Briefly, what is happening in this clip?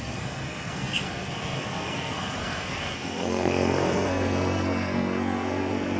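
Urban street traffic, with motorcycles and cars passing.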